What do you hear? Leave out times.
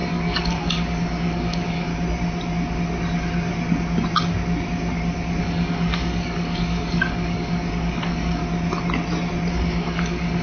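Close mouth sounds of a person chewing and biting into soft baked bread, with a few sharp clicks, over a steady low hum.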